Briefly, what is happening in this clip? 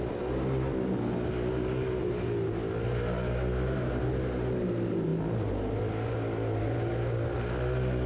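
Pit bike engine running steadily while being ridden, its pitch rising and falling a little as the throttle is worked.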